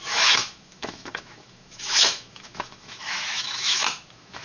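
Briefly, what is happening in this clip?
A small fixed-blade knife with a D2 steel blade slicing through a sheet of paper in a sharpness test.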